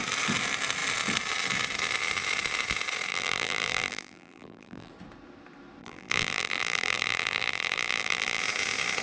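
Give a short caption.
Electric arc welding on a steel differential housing.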